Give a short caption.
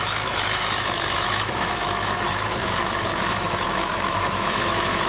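Belarus MTZ-82 tractor's four-cylinder diesel engine running steadily while the tractor works, pulling a plough through frozen, snow-covered ground.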